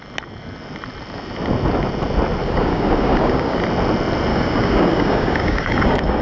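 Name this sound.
wind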